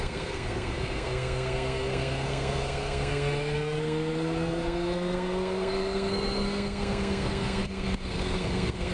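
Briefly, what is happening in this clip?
Suzuki GSX-R sport bike's inline-four engine heard from the rider's seat, with wind rush.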